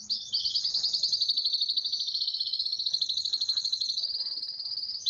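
Domestic canary singing: a few slower sweeping notes, then a long rapid roll of about ten notes a second, breaking back into slower sweeping notes near the end.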